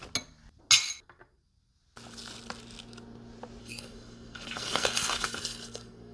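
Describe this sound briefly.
A string of drink-making sounds: a cardboard box lid flipped open, clinks and knocks of a spoon, ice and blackberries going into a tall drinking glass.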